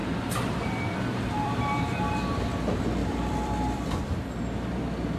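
Door chime of a Toei Oedo Line 12-000 series subway car, a short run of tones, as the doors close. This is the Keio-style chime the refurbished cars play on closing. The doors shut with a knock about three and a half seconds in, over the steady hum of the stopped train.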